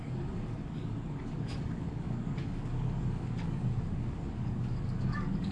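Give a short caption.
Route bus heard from inside the cabin at the front, its engine running steadily under road and tyre noise.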